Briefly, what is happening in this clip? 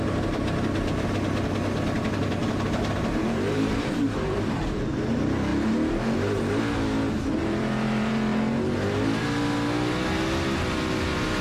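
Drag car's engine heard from inside the cabin, running loud.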